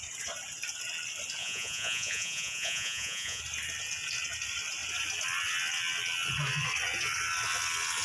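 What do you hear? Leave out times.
Electric dog clippers running steadily while worked through a heavily matted coat, with a few sharp clicks.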